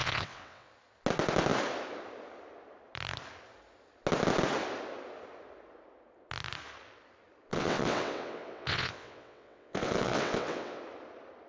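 Albert Feuerwerk 'Push it to the Limit' 25 mm compound firework cake firing. About eight loud clusters of bangs come one every second or two, each followed by an echo that trails off over a second or two.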